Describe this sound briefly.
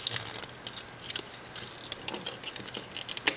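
Hard plastic parts of a Transformers Generations Deluxe Class Drift figure clicking and rattling as its hinged leg sections are folded into place.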